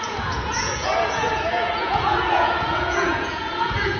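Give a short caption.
Basketball game sound in a school gym: a ball being dribbled on the wooden court, with spectators' voices talking and calling out, all echoing in the large hall.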